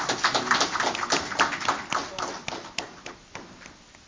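A small audience applauding, many hands clapping at once, thinning out and dying away near the end.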